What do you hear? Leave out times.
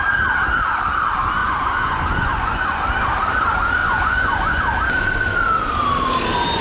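UK emergency vehicle sirens in a run of short clips. First an ambulance siren with quick up-and-down sweeps.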